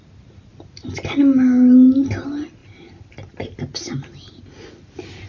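A young girl's voice: one long, steady drawn-out vocal sound of a bit over a second, about a second in, with faint whispering and a few small taps afterwards.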